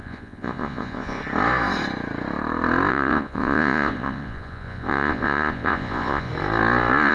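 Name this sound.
motorcycle engine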